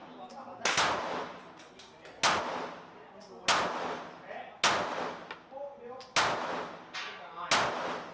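Glock 17 9 mm pistol fired at a slow, steady pace, about seven shots roughly a second and a quarter apart. Each sharp crack is followed by a ringing tail, with a few fainter shots in between.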